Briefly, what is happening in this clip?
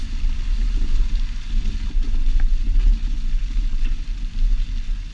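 Jeep driving, heard from a GoPro on the driver-side mirror: a loud, steady low rumble of wind buffeting the microphone over engine and tyre noise.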